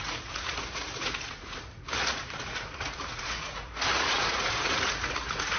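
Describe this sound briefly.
Aluminium foil crinkling and crumpling as it is folded and pressed tightly around a rack of beef ribs.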